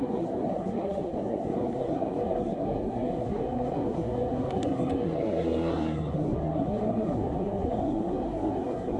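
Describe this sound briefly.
Wind buffeting the microphone of a camera carried on a moving bicycle: a loud, steady low rumble, with a faint steady hum running through it.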